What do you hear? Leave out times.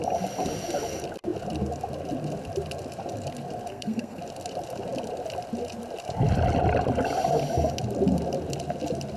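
Scuba regulator breathing heard underwater.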